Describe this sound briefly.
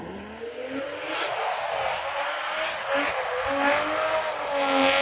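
Drift car doing donuts on rough asphalt.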